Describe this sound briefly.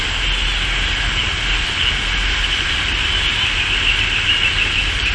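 Steady wind rumbling on the microphone, under an even, high chirring of insects.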